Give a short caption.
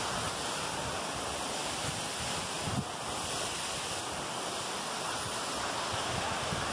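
Steady rushing of a waterfall, with gusts of wind buffeting the microphone a few times.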